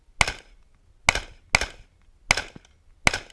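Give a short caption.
A shot timer's short start beep.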